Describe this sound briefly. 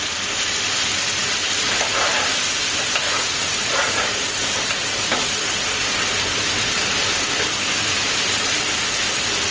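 Chicken madras curry frying in the pan with a steady sizzle.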